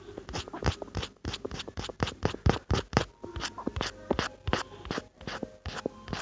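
A run of light, irregular clicks and taps, several each second, over faint room tone.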